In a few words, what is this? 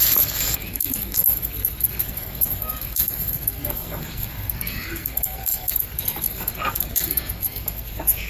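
fish scaling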